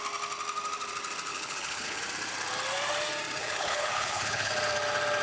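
Cordless Dremel rotary tool's motor whining at high speed as it drives the main rotor of a homemade RC helicopter in flight, the rotor blades giving a fast, even buzz. The pitch holds steady, and a second, lower tone comes in about halfway.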